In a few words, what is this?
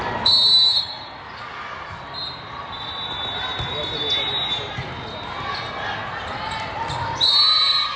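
whistle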